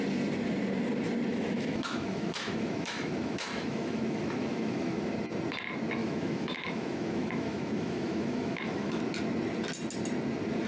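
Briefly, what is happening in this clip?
Hand hammer striking a red-hot steel plate on an anvil: a run of irregular blows through the first two-thirds, over the steady rush of a gas forge burner.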